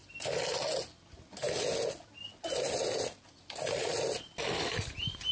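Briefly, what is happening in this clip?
Hand-milking a goat into an aluminium pot.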